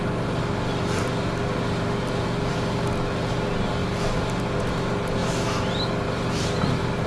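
Steady mechanical hum of a running motor, with several held tones; a faint, short rising squeak about five and a half seconds in.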